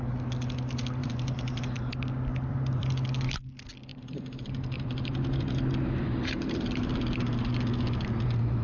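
A steady low motor hum with scattered clicks and rattles of handled gear. Near the middle a sharp snap comes, the sound drops away suddenly, and the hum fades back in.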